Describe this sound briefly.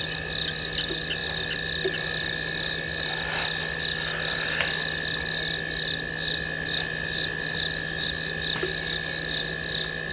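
Night chorus of insects and frogs.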